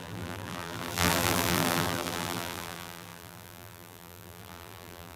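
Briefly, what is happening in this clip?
Ocean waves breaking on a sandy beach.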